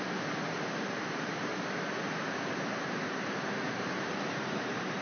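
Distant ocean surf, a steady even wash with no single wave standing out.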